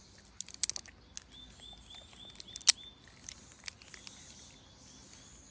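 Thin plastic jelly cup crackling and clicking as a macaque handles it and brings it to her mouth, with a cluster of clicks about half a second in and one sharp click about two and a half seconds in. A quick run of high, evenly repeated chirps sounds in the background over those two seconds.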